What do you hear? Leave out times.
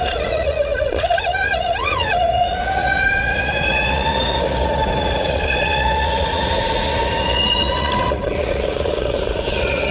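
Electric go-kart motor whining.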